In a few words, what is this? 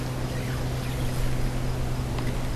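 chain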